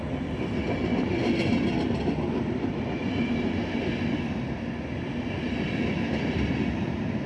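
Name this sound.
train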